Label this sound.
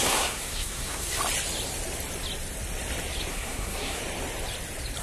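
sea waves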